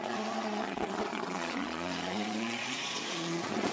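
Ford Sierra Cosworth rally car's turbocharged four-cylinder engine under load. The revs fall to a low point about halfway through, then climb steadily as the car accelerates, with a gear change near the end.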